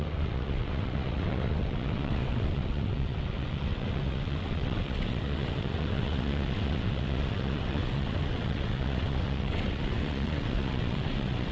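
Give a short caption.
Steady wind rush buffeting the microphone of a camera moving down a road.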